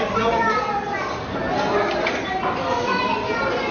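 Indistinct talking with high children's voices among the chatter of a crowded restaurant dining room, no words clear.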